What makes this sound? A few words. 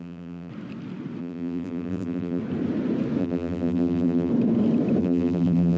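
engine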